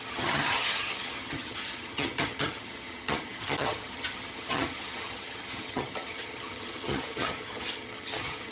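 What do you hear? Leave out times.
Waxing iron pushed slowly along a snowboard base, melting hot wax in.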